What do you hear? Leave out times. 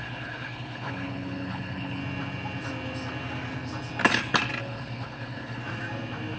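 Hot-air rework gun blowing steadily on a phone logic board, a low even whir with a hum underneath.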